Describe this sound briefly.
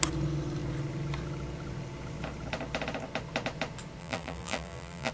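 Scattered clicking at a computer as images are stepped through.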